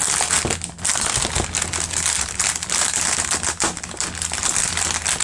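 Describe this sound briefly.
Clear plastic packaging bags crinkling and crackling as they are handled, a dense rustle with sharper clicks mixed in.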